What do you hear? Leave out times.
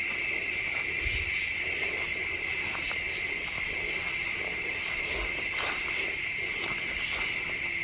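Steady night chorus of crickets, a continuous high trill, with a few soft knocks.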